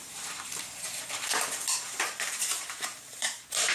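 Fabric drawstring bag rustling as a small plush toy is pushed into it, with scattered light scratching and handling noises and one sharp click or knock near the end.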